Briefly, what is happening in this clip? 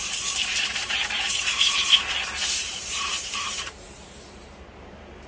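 Small power tool spinning a wire brush against the outboard lower unit's water pump base around the drive shaft, scrubbing the mating surface clean.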